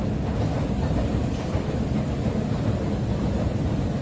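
Long subway-station escalator running while being ridden downward: a steady low rumble from its machinery with no breaks or distinct clicks.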